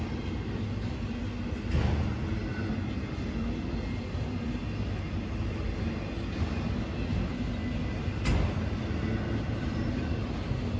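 Freight train of autorack cars rolling past: steady noise of steel wheels on rail, with a few sharp clanks as wheels cross rail joints, the loudest a little under two seconds in and again about eight seconds in.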